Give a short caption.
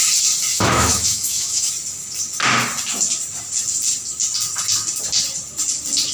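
A tadka of mustard seeds, cumin and curry leaves sizzling in hot oil in a steel kadhai, with a metal spatula knocking and scraping against the pan.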